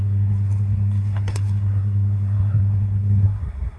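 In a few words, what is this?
motor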